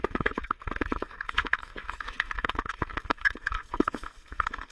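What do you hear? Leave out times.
Fast footsteps crunching through dry fallen leaves.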